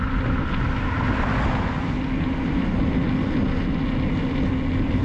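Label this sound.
wind noise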